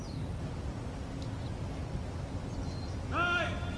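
Steady outdoor background noise with faint bird chirps, then about three seconds in a loud, drawn-out shouted drill command to the rifle firing party.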